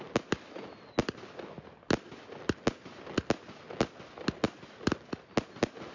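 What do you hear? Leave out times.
Surex SFC193 "5 in 1" firework combination cake.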